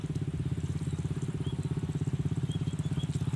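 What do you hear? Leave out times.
A small engine running steadily with a fast, even pulse, with birds chirping high above it.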